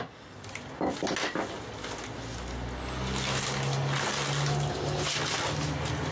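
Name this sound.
hammer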